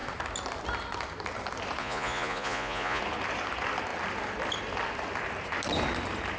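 Spectator applause, a steady patter of clapping between table tennis points, with one sharp knock about five and a half seconds in.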